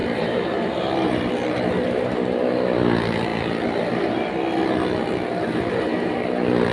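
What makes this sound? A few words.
vehicle engines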